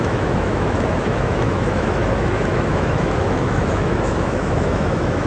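Light rain falling steadily: an even hiss with faint scattered drop ticks and a low rumble underneath.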